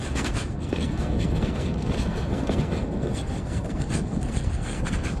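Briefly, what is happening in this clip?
Wind and rubbing noise on a body-worn GoPro's microphone during a walk, a steady rumble broken by many small irregular scuffs and a few sharper knocks.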